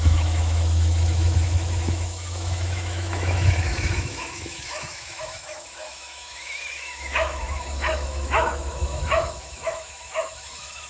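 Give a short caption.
A dog barking in several bouts of quick repeated barks.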